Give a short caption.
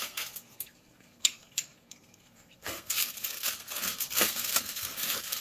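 Foil insulation liner inside a cardboard shipping box crinkling as hands cut it open and pull it back.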